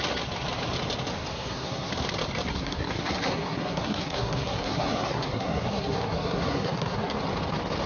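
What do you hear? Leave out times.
Tornado wind blowing hard around a car, heard from inside the cabin, with a constant rapid rattle of flying debris striking the car's body and windows.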